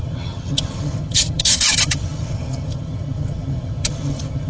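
Hands handling and picking at the plastic LOL Surprise ball and its wrapping: a few short rustles and scrapes, bunched around the middle, over a steady low hum.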